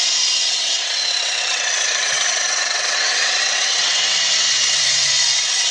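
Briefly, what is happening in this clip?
Miter saw with a diamond blade cutting ceramic tile in quick plunge cuts. It runs continuously, and its whine sags and recovers several times as the blade is pushed down into the tile.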